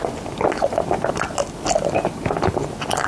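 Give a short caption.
A person chewing and biting strawberry chaltteok ice, frozen ice cream wrapped in rice cake, close to the microphone. The wet chewing is full of sharp, irregular mouth clicks and smacks.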